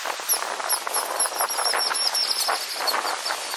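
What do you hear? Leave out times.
A large flock of seagulls calling, many cries overlapping, with rapid high-pitched chirps repeating through much of it.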